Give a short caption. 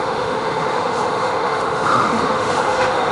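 Sound modules of RC scale tipper trucks playing a steady diesel-engine drone, with a truck reversing beeper sounding over it.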